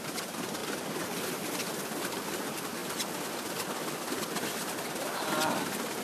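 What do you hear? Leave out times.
Steady splashing and churning of water from a paddleboat's paddlewheel pedaled hard.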